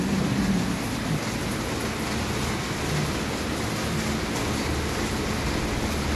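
Curved modular plastic belt conveyor running on its gear motor: a steady, even hiss with no clear rhythm.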